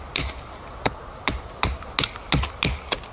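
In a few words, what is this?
wood chopping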